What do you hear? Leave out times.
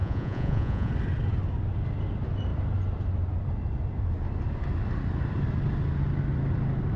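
Steady road traffic noise with a deep, continuous rumble.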